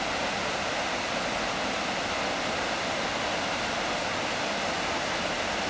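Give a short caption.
Floodwater pouring over the rim of a reservoir's bellmouth overflow spillway and down its shaft: a loud, steady rushing of water, the reservoir full and overflowing.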